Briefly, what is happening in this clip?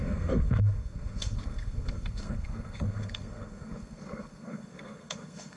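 Hands working on a motorcycle's seat and tail-section fasteners.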